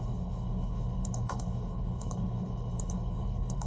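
Scattered computer mouse clicks and keyboard taps, with one louder click about one and a half seconds in, over a steady low electrical hum.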